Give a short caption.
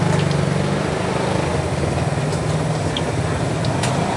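An engine running nearby.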